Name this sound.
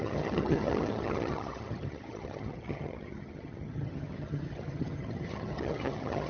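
sea waves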